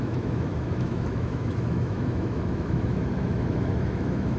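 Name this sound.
car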